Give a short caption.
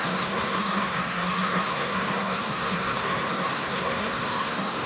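Tap water running steadily into a container as it fills, a continuous rushing with a low hum beneath it.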